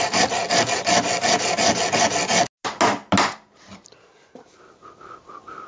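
A hand-held metal blade rasping back and forth across a corroded steel tailgate hinge pin that is seized in its metal sleeve, about five quick strokes a second. The rasping stops a little over two seconds in, followed by two sharp metal knocks as the stuck pin is tapped, then faint taps.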